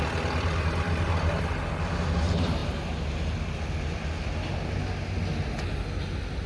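Truck engine running, a low steady rumble that swells about two and a half seconds in and then eases off.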